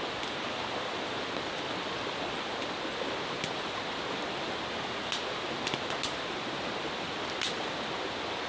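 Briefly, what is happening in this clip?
Wood fire crackling in a fire pit, sharp snaps and pops scattered through over a steady background hiss.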